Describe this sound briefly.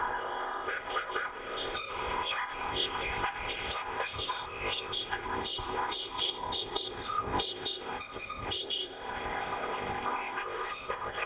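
Many car horns honking over and over, overlapping at different pitches, as a slow line of cars drives past.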